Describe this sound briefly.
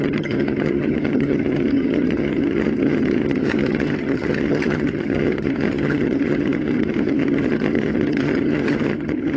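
A mountain bike being ridden steadily: wind rushing over the microphone and tyres rolling on the trail, with a few faint knocks and rattles.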